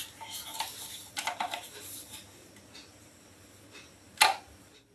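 Handling of a plastic toy dump truck on a table: a run of small crackly clicks and rustles, then one sharp plastic click near the end.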